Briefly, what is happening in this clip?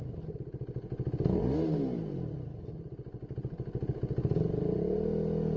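KTM 390 Duke's single-cylinder engine running through a Lextek XP10 aftermarket silencer, stationary and revved again and again. First come several slow rises and falls in engine speed.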